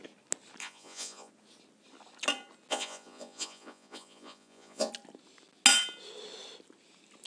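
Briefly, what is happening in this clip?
A person chewing and biting chicken curry wrapped in roti, eaten by hand: irregular mouth clicks and crunches.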